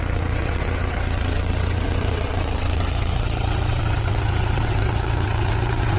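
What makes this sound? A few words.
tractor engine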